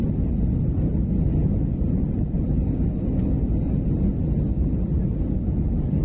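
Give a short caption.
Steady low rumble of airliner cabin noise, engines and airflow, on the final approach to landing.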